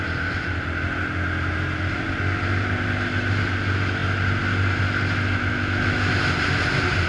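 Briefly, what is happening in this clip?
A 2008 Can-Am Outlander 400 XT ATV's single-cylinder engine running steadily at cruising speed along a dirt trail, with a steady high whine and wind rushing past.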